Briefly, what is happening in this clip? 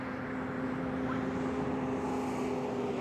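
Boeing 737 MAX 8 jet on final approach with its CFM LEAP-1B engines at approach power: a steady drone with a few held humming tones that grows gradually louder as the aircraft nears.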